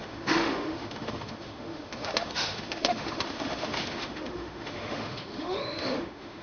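Ödemiş süslüsü fancy pigeons cooing as they feed on the ground, with low curving coos near the end. A sharp knock comes about half a second in, and scattered clicks follow.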